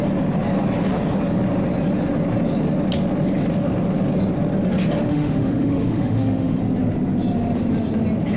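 Cabin noise inside a ZiU-682G trolleybus under way: a steady low drone of the electric drive and rolling wheels, with a few light clicks.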